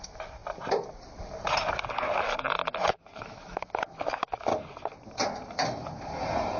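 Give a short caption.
Scattered metallic clicks and clanks from an open lift cage and its metal fittings as it stops at a metal walkway, with two stretches of rustling in between.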